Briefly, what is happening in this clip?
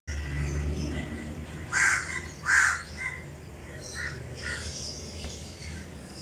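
Crows cawing in short runs of two or three calls, over a low steady hum.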